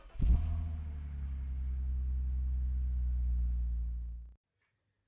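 Car engine starting: a brief crank, then the engine catches about half a second in with a loud flare and runs steadily before cutting off suddenly about four and a half seconds in.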